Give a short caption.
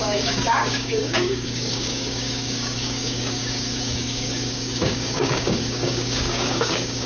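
Kitchen faucet running a thin, steady stream into a stainless steel sink, with a few light clinks of dishes being handled.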